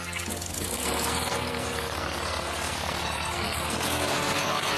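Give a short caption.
Light single-engine propeller plane's engine running up to power as the plane starts to roll.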